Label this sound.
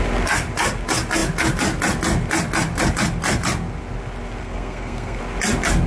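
nail gun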